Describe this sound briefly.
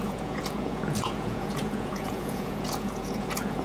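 A person chewing a soft egg-and-English-muffin breakfast sandwich.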